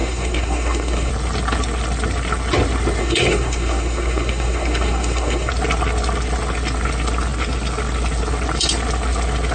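Pot of pork kimchi stew bubbling at a steady boil on a gas burner. Sharp knocks cut across it, two about three seconds in (the second is the loudest) and one more near the end.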